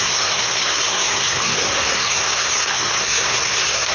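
Onion, capsicum and green chillies frying in hot oil in a kadai, a steady sizzle as soy sauce is poured in over them.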